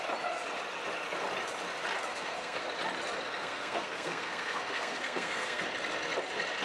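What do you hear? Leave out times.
Heritage passenger train carriage rolling out of a station and gathering speed, its wheels clicking over the rail joints, heard from a carriage window.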